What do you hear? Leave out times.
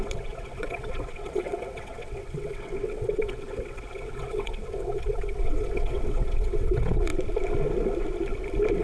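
Muffled water noise picked up by a camera held underwater, sloshing and gurgling steadily.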